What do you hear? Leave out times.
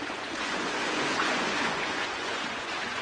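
Bow wave of a three-masted schooner under sail at about 4 knots, heard from the bowsprit.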